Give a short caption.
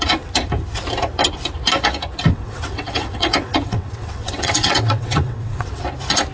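Ratchet spanner clicking in quick runs as it turns a bolt on a car's rear suspension arm.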